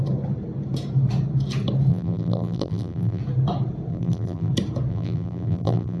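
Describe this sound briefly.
Scattered small metallic clicks and ticks of pliers pressing the prongs of a bracelet's settings over small heart-shaped stones, over a steady low hum.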